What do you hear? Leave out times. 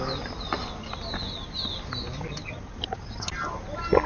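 Eating sounds: scattered sharp mouth clicks and lip smacks as a man chews rice and chicken innards eaten by hand.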